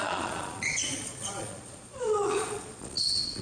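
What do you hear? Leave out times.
Badminton shoes squeaking and thudding on a hard hall floor during a footwork drill: an irregular run of sharp high squeaks and footfalls as the player lunges and pushes off.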